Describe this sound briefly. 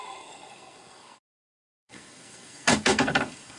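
Kitchen cupboard doors being worked.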